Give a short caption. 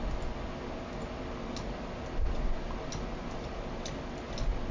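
Irregular light clicks of a computer mouse and keyboard, with four soft low thumps spread through.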